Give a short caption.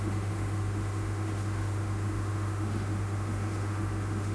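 Steady low electrical or fan hum with a faint hiss, unchanging throughout.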